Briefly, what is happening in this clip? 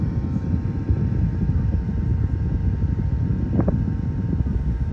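Opolar 5.5-inch battery-powered box fan running steadily at full power: an even whir with a faint motor hum, over a low rumble of moving air.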